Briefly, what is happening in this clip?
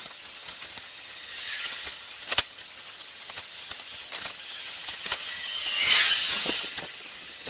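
Plastic branches of an artificial Christmas tree and a string of Christmas lights being handled: rustling that swells up several times.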